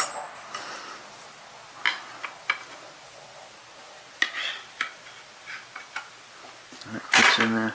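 Scattered light knocks and clicks as wooden stair panels, dowels and small metal hardware are handled and fitted together during assembly, with the sharpest knock near the end alongside a brief vocal sound.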